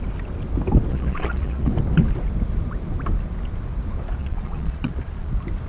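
Fishing kayak out on a lake: a steady low rumble of wind and water noise, with scattered light knocks and clicks.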